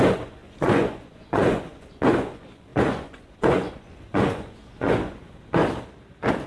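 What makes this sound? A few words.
marching footsteps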